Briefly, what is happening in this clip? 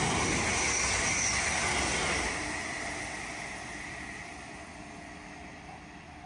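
A passing train running on away from the platform.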